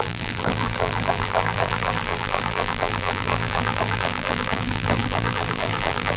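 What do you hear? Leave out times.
Chef's knife chopping fresh coriander on a wooden cutting board.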